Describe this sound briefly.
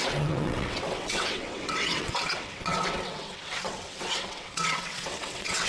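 Steel spatula stirring and scraping beef roast around a black iron pan, with the meat frying and sizzling, at the final dry-frying stage of the roast. The scraping comes in many short strokes, with a few brief metallic rings off the pan.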